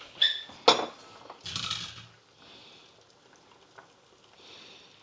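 A frying pan of hot rendered guanciale fat clanking twice as it is lifted off the gas hob to strain the fat, then a short hiss. A faint clink comes about four seconds in.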